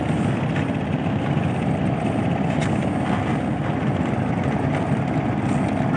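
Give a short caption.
A steady, even mechanical drone, like an engine running at a constant speed.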